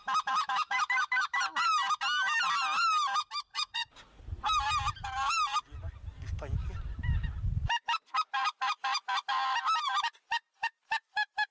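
Goose calling on a blown goose call imitating white-fronted geese: fast, high yelping honks in quick runs, breaking into a string of short separate notes about four a second near the end. A gust of wind rumbles on the microphone about halfway through.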